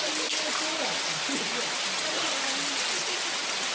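A steady, even hiss of background noise, with faint, low voices murmuring underneath.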